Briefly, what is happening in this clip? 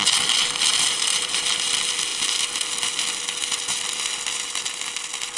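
Stick (arc) welding.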